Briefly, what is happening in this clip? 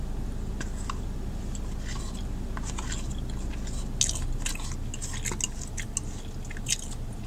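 A person chewing food with the mouth close to the microphone, with scattered sharp smacks and clicks of eating, inside a car. A steady low hum runs underneath.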